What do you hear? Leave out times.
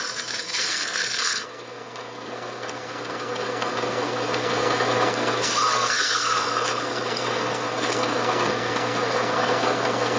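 A 7/16-inch stubby twist drill in a Bridgeport milling machine drilling steel, cutting in about a dozen short bursts, each with a high-pitched squeal, over the steady hum of the spindle.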